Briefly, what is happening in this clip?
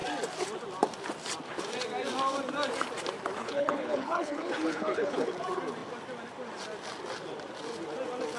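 Indistinct, overlapping men's voices talking and calling.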